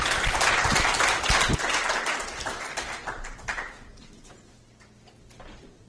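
Audience applauding, many hands clapping at once, the clapping dying away about four seconds in.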